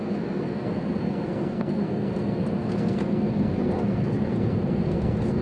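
Airbus A320-200 cabin noise while taxiing: the jet engines' steady hum with a faint high whine, heard from inside the cabin, slowly getting louder.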